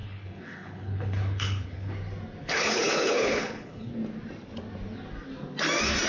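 Royal Enfield Classic 350's electric starter motor whirring in two bursts of about a second each, spinning freely without cranking the engine, which does not start: the sign of a failed one-way starter clutch. A steady low hum comes before the first burst.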